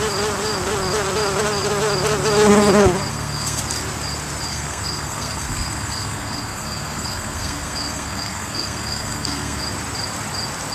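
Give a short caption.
Insects chirping in a steady, even pulse over a thin, high, continuous insect drone.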